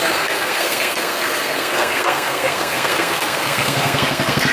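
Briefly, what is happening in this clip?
Street noise with a few clinks of steel utensils.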